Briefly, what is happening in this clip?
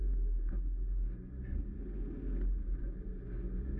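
Four-wheel-drive vehicle driving along soft beach sand, its engine and tyres making a steady low drone.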